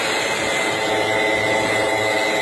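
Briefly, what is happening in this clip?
Small motorcycle engine running at steady high revs, with a steady high whine over it.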